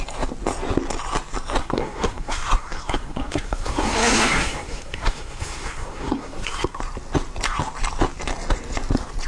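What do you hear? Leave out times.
Frozen foam ice being bitten and chewed: a close, dense crackle of small crunches.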